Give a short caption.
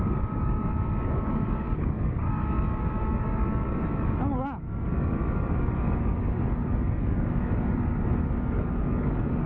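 Honda CB600F Hornet's inline-four engine, fitted with an Atalla 4x1 aftermarket exhaust, running at steady cruising revs under heavy wind noise at road speed.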